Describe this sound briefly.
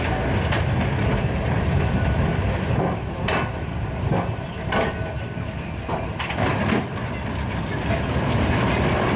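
Tramcar wheels and running gear of Milan tram 1692 and ballast motor 99u rolling along the track.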